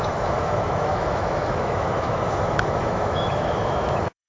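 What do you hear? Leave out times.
Jet airliner's engines at takeoff power during its takeoff roll, heard as a steady, distant rumble.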